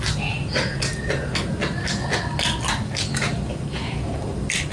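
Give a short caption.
Eating sounds: crisp crunches and chewing of a raw onion ring, with light clicks of a fork against the plate.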